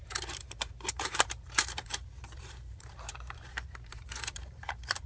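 Small plastic toy figurines clicking and tapping against a hard plastic playset as they are handled, in quick irregular clicks over a faint low hum.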